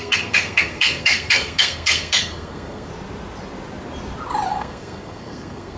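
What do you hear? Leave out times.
Alexandrine parakeet calling.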